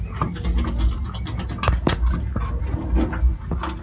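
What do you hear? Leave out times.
Porcupine moving about on a concrete floor: scattered small clicks and scratches.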